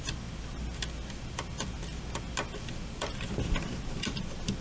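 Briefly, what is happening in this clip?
Light, irregular clicks and taps of a screwdriver working a terminal screw on a Square D motor starter while a wire is fastened under it.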